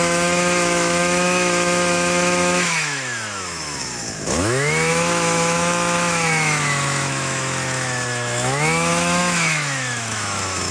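Makita 232 brush cutter's 23 cc engine, freshly started, running at high throttle. About three seconds in the throttle is let off and the revs fall toward idle, then it revs back up sharply about a second later, rises higher again briefly around nine seconds, and eases back down near the end.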